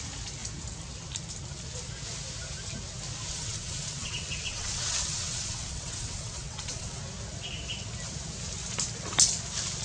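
Outdoor forest ambience with a steady hiss and low rumble. Short, faint chirps come about four and seven and a half seconds in, and a single sharp click comes near the end.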